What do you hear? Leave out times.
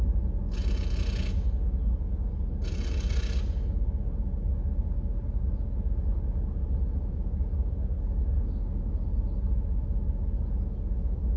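A vehicle engine idles with a steady low rumble throughout.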